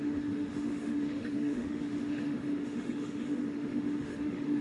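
Electric nail drill grinding a dog's claws, its small motor running with a steady hum.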